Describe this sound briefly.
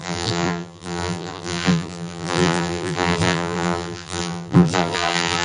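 Metal tongs clacking and scraping against a stainless-steel deep-fryer pan as wheel-shaped flour snacks are stirred in hot oil. A sizzling hiss from the frying runs underneath, with several sharp clacks.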